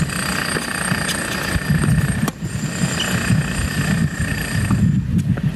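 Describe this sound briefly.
Strong wind buffeting the microphone in a loud, steady low rumble, mixed with constant mechanical-sounding background noise that carries a few thin high tones.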